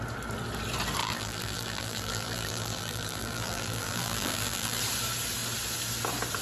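Sliced onion, green onion and carrot sizzling as they are stir-fried in hot oil in a stone hotpot, with a few sharp knocks from the long wooden chopsticks and plate. The sizzle grows louder about four seconds in.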